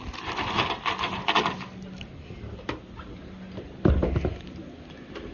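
A hand rummaging in a plastic bag of self-drilling roofing screws: the bag crinkles and the screws clink for a second or two. About three and a half seconds in comes a short, loud thump.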